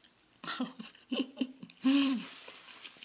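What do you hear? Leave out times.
Close-miked mouth sounds of a person eating black bean noodles: soft chewing and slurping.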